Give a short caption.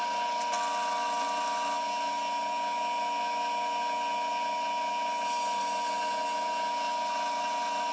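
Drill press running steadily with a constant high whine while pilot holes for the binding screws are drilled into a wooden ski.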